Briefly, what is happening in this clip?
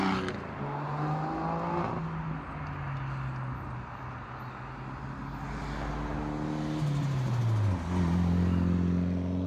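A series of cars accelerating hard past one after another, their engines revving, the engine notes rising and falling several times as each pulls away.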